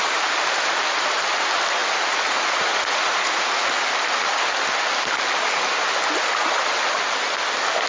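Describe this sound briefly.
Heavy rain falling on a stream's surface: a steady, dense hiss with the odd sharper drop ticking through.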